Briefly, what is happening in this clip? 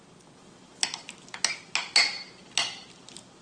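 A utensil knocking and scraping against a bowl while mashing avocado with cream cheese: about eight sharp, irregular taps with short quiet gaps between them.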